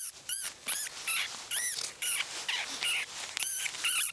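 Common vampire bat squealing in distress while it is held and untangled from a mist net: a rapid series of short, high-pitched squeaks, about three a second, each rising and then falling in pitch.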